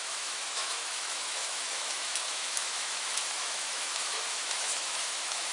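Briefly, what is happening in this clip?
Steady rain falling into a puddle: an even hiss with many small, sharp drop splashes scattered irregularly through it.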